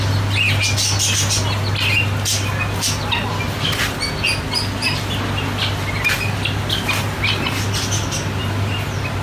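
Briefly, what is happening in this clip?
Birds chirping and calling in many short, quick notes, coming in busier clusters at times, over a steady low hum.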